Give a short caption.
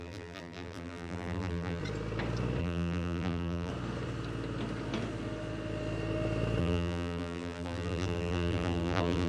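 Wired-remote toy excavator's small electric motors and plastic gears whirring. The pitch rises and falls over and over as the arm and bucket move, with scattered clicks.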